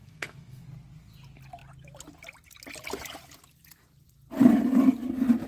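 Muddy water in a plastic bucket, first stirring faintly, then a loud gush of water lasting about a second, beginning about four and a half seconds in, as it pours and splashes out of the bucket.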